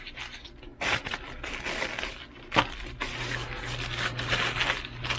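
Thin plastic mailer bag crinkling and rustling as it is cut with scissors and pulled open by hand, with one sharp click just before the midpoint.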